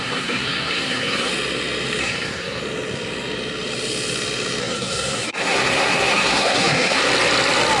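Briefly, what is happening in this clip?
Diesel engines of a tractor and a Bizon combine harvester running steadily under load as the tractor tows the bogged-down combine through a wet field, with a steady whine over the drone.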